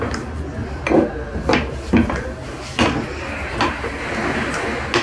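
Metal rolling pin rolling dough thin on a floured wooden counter: about seven irregular sharp knocks and clicks as it is pushed back and forth, with a soft rolling rush between them.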